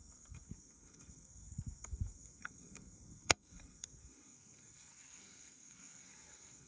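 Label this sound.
rifle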